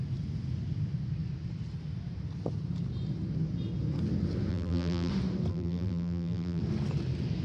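Hands digging and scraping through wet mud and soil, with a scratchy rustle about halfway through, over a loud, steady low rumble.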